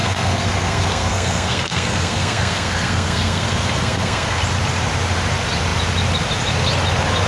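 Steady low engine drone, unchanging in level, with a few faint high chirps about three seconds in and again near the end.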